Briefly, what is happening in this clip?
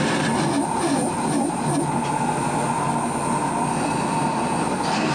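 Drill press running a worn hole saw through carbon fibre sheet: a continuous grinding rasp over a steady hum, swelling and easing several times.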